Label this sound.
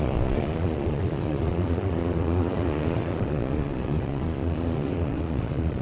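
jet engine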